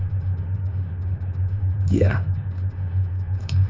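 Steady low electrical hum on a microphone line, with a brief murmured voice sound about two seconds in and a single click near the end.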